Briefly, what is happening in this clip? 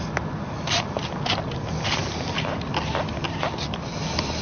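Hand-held plastic trigger spray bottle spritzing liquid onto lemon tree leaves in a dozen or so short, irregularly spaced squirts.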